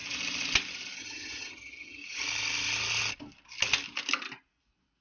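Direct-drive industrial lockstitch sewing machine stitching at speed in two runs with a short break between them, then two sharp clicks before it stops.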